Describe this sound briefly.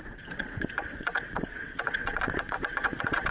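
Mountain bike riding down a bumpy dirt trail: the bike and its parts rattling and clattering over roots and bumps, over a steady high buzz. The clatter comes in dense runs several times.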